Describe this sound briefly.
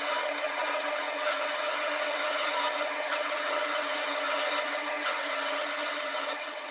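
Boxford lathe running steadily, turning down a cast aluminium blank.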